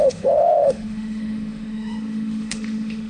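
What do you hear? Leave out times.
Spotted doves cooing.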